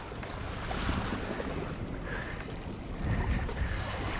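Wind rushing over the microphone with choppy sea water around a small fishing boat, the low rumble gusting stronger about three seconds in.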